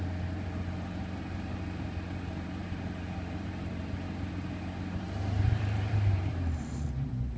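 Morris 1476 cc four-cylinder sidevalve (flathead) engine running with its revs held up, steady. It swells louder for a moment about five and a half seconds in, then eases back toward idle near the end.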